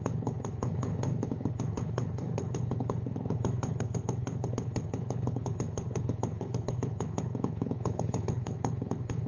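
Honda motorcycle engine idling steadily, heard at the exhaust silencer outlet: a low, even exhaust note with a sharp, rapid, regular ticking over it, which the owner puts down to the CDI ignition unit.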